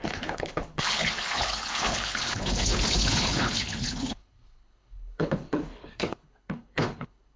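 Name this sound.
water tap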